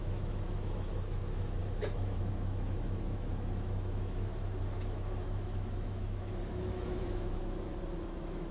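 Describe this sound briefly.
Pilot boat's engine running steadily under way, heard inside the wheelhouse as a loud low drone with a steady hum.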